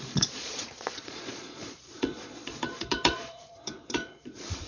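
An adjustable spanner working the brass nut of a propane regulator fitting: scattered small metal clicks and scrapes, with a few brief metallic rings past the middle.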